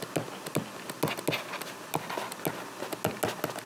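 Stylus tip tapping on an iPad's glass screen during handwriting: a string of short, sharp, irregular taps, about four a second.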